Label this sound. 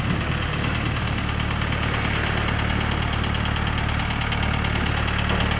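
engine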